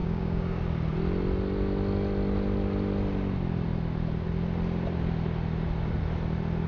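Bored-out 150 cc Yamaha Mio scooter, a single-cylinder four-stroke with a CVT, running under way with wind and road noise. The engine note rises about a second in, holds, and falls back about three and a half seconds in.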